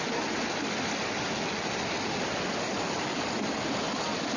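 Fast mountain river rushing and splashing over rocks: a steady, even rush of water.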